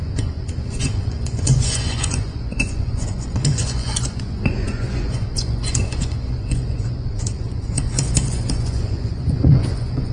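Thin metal feeler gauge scraping and ticking around the edge of a Hydra-Matic transmission piston as it is pressed into its cast-iron housing, easing the piston seal past the housing's lip. There are many small, irregular ticks and scrapes, and one louder knock near the end.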